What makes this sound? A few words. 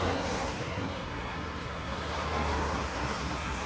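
road traffic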